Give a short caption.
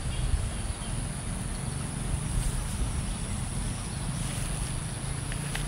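Outdoor rural ambience: a steady high-pitched insect drone over a low rumble.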